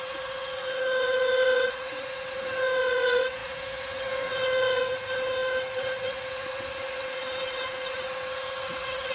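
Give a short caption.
Dremel rotary tool on a flexible shaft running at high speed with a steady whine, its carving bit grinding into soft, stringy pine in repeated passes; the pitch sags a little and a scratchy grinding rises each time the bit bites.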